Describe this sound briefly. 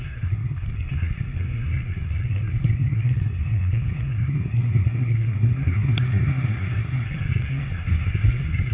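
A 2014 Subaru WRX STI's turbocharged flat-four engine pulls steadily while the car is driven hard on studded tyres over a frozen-lake ice track. The deep drone swells and dips in level with the throttle.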